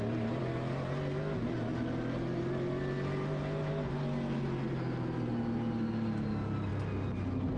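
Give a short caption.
Late model stock car's engine running at racing speed on a short oval.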